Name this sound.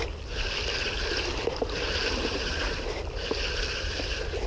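water lapping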